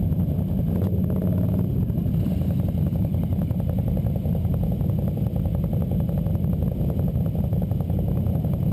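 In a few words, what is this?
ATV engine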